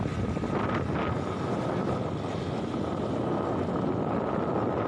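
Honda motorcycle's engine running while riding along a road, with wind rushing over the microphone.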